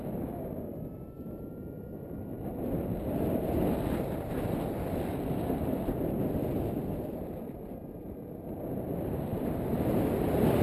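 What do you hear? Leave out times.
Wind buffeting a GoPro's microphone in paraglider flight.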